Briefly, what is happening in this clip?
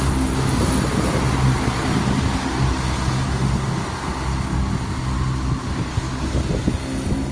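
West Midlands Railway Class 170 Turbostar diesel multiple unit passing and moving off.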